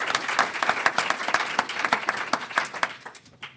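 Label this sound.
audience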